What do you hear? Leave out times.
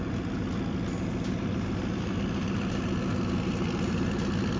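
Mercury Racing 1100 engines of a 40-foot Skater powerboat running steadily at idle, a low even engine note that slowly grows louder.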